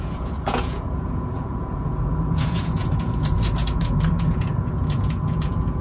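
Small clear plastic bag crinkling and crackling as it is handled between the fingers, a quick run of crackles starting about two and a half seconds in, over a low steady hum.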